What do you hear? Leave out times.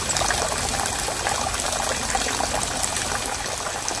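Steady water-like noise, like pouring or bubbling water.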